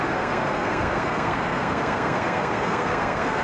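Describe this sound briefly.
Steady outdoor noise with no distinct event.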